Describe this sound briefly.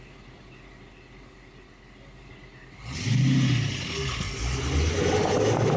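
2015 Ford Mustang GT's 5.0 Coyote V8 through a Corsa Extreme cat-back exhaust, running loud as it cruises and accelerates alongside, its pitch rising and falling with the throttle.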